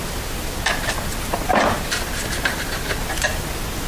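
Light plastic clicks and knocks of PVC drain pipe and fittings being pulled apart and handled, with one louder knock just under two seconds in.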